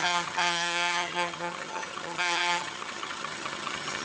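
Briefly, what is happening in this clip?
Heavy truck engines running with steady road traffic noise.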